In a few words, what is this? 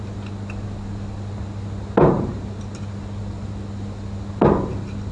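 crack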